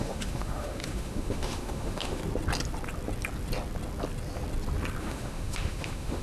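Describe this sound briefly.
Two people eating rice and egg curry with their hands: close-up chewing and mouth smacks with many small clicks throughout.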